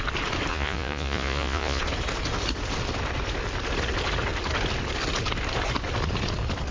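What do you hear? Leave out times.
Wind buffeting the microphone and mountain bike tyres rattling over loose rock on a steep descent, a steady rushing noise throughout.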